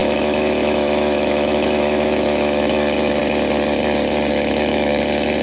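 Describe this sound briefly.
Ported Stihl MS 200 T top-handle chainsaw's two-stroke engine running steadily at high revs for a long, unbroken stretch.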